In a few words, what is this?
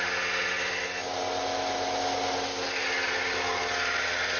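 grinder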